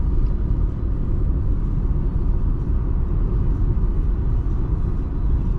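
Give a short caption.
A car driving along a road: a steady low rumble of tyres, engine and wind.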